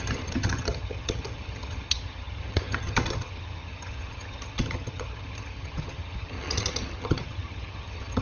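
Computer keyboard typing: faint, irregular keystrokes in short runs with pauses.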